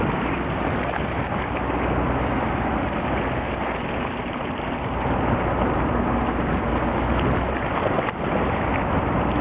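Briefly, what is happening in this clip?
Wind buffeting the microphone and choppy sea water washing against the side of a fishing boat, over a low steady hum.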